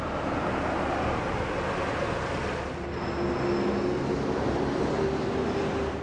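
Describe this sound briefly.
Road traffic noise: a steady rush from passing vehicles.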